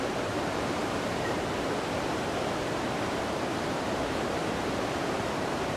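Fast river current rushing steadily through rapids, an even, unbroken rush of water.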